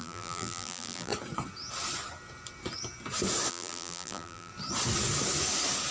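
Cardboard model-kit box being handled, turned and slid across a tabletop: several hissing scrapes of cardboard, each about a second long, with a light knock about midway.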